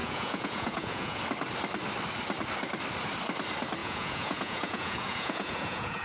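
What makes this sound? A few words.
train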